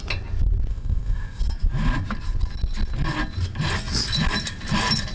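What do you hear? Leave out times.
Steel parking-brake cable being pushed through its outer sleeve by hand, with repeated scraping and rubbing and light metallic clinks.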